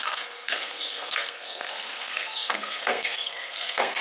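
Hands mixing rohu fish pieces into a spice marinade in a stainless steel bowl: wet squishing and rubbing, with irregular clicks and scrapes as fish and fingers knock against the steel.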